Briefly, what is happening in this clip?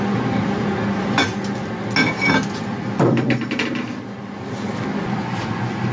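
Steel and stainless parts clinking and knocking as a cylindrical penetrator body is handled and set on a hull fitting, over a steady background noise.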